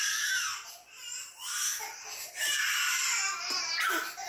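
A baby vocalizing in high-pitched, drawn-out sounds in several stretches, with a short, much louder call about four seconds in.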